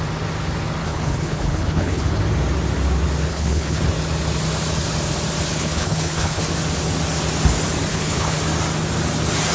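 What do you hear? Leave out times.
Steady low hum of a truck engine running.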